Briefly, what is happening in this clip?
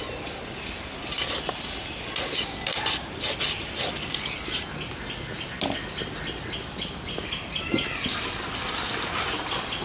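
American carp being scaled against a boti's curved blade: a run of sharp, irregular scrapes and clicks, coming thickest in the first two-thirds and thinning out later.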